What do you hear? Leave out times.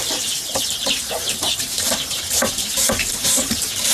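Cleaver chopping on a thick wooden chopping board.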